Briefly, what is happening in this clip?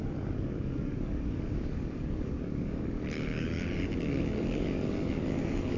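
Supermoto motorcycle engine running under way, its pitch climbing slowly as it accelerates.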